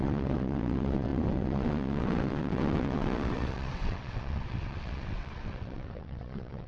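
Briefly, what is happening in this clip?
Outboard motor running steadily at speed with the rush of its wake.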